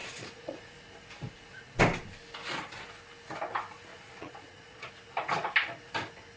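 Scattered knocks, clicks and short rustling clatters of someone handling things in a kitchen, the loudest a single knock about two seconds in.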